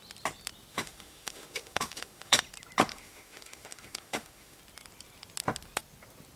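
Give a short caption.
Scattered sharp clicks and light metallic clinks, irregular throughout.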